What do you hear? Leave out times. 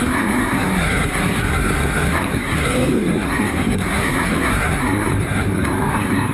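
Motorcycle riding at road speed, heard from a bike-mounted camera: heavy wind buffeting on the microphone over the steady running of the engine and tyres, easing briefly a few times.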